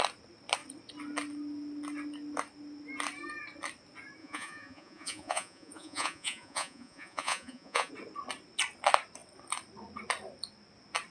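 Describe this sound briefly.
Dry raw basmati rice grains crunched and chewed in the mouth.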